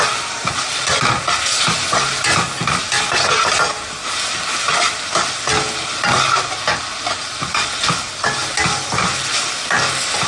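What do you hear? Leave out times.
Metal spatula scraping and clacking against a stainless steel wok as meat is stir-fried, over a steady sizzle.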